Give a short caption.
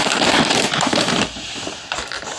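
Brown kraft paper wrapping being crinkled and torn as it is pulled off a cardboard shoebox, in irregular rustling bursts with short pauses.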